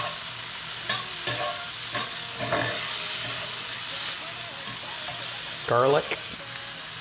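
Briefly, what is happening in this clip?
Diced tomato, jalapeño and garlic sizzling in butter in a hot cast-iron skillet, with a metal spatula scraping and stirring across the pan.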